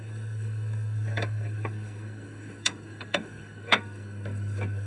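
Hand tools clicking and tapping as they are handled at a car's front suspension: about five sharp, separate clicks in the middle stretch, over a steady low hum.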